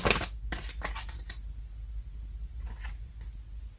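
A tarot deck being shuffled by hand: a quick run of papery card strokes for about a second and a half, then a few faint card sounds near the end as a card is drawn. A steady low hum runs underneath.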